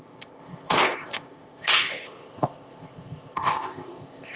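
Tornado foosball table in play: sharp cracks of the hard ball being struck by the players' men and hitting the table, the loudest about one and two seconds in, with lighter knocks and rod clicks between.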